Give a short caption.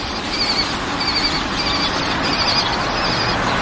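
A flock of lesser kestrels calling at a roost.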